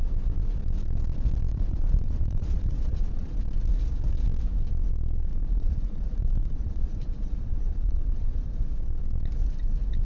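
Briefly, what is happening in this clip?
Steady, loud low rumble of a vehicle driving along an open road: road, engine and wind noise, heaviest in the bass.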